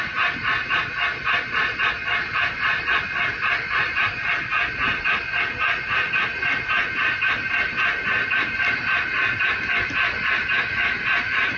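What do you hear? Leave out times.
Chuffing from an HO scale model steam locomotive's sound unit as it moves the work train, an even quick beat that grows slowly louder.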